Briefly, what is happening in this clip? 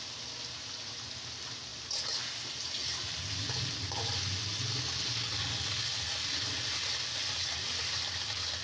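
Sliced onions sizzling in hot oil in a metal kadai as they fry down to brown, stirred with a metal spatula that scrapes and knocks against the pan.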